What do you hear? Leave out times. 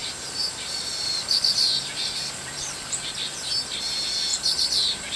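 Swamp ambience: birds chirping and insects calling over a steady high-pitched insect drone.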